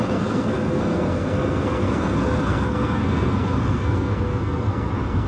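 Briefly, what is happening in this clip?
Electric city tram running on street track, coming closer and passing by.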